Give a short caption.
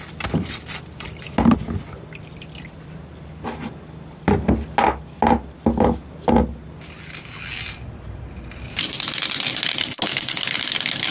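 Hand work on a pressed-steel toy truck's parts: a quick run of sharp knocks.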